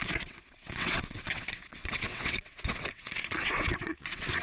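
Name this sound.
wind and snow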